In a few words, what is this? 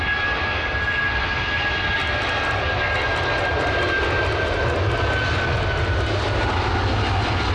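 jet engine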